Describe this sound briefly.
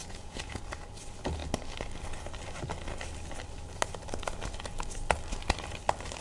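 Reformed gym chalk being crushed and crumbled by hand: many small dry crunches and clicks of chunks breaking, with powder sifting down.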